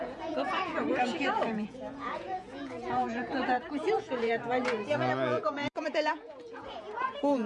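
Speech only: several voices talking over one another, children's voices among them. A brief dropout comes about five and a half seconds in.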